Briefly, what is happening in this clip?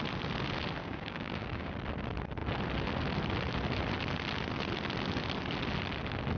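Wind rushing over the microphone of a camera mounted on a hang glider in flight.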